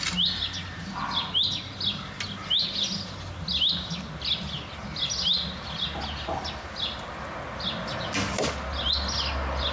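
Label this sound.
arrow impact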